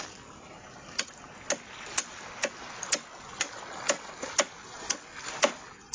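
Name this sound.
knife chopping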